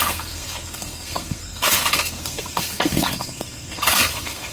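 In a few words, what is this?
insects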